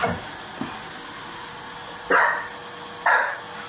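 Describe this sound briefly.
A dog barking in repeated flurries at a vacuum cleaner that it is attacking.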